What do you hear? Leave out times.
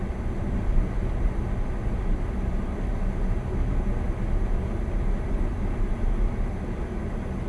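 Steady rumble of a car driving on a snow-packed road, heard from inside the cabin: engine and tyre noise.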